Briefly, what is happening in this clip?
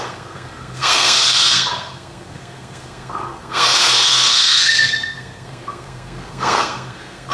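A man's heavy, forceful breathing as he strains through a near-maximal set of barbell curls.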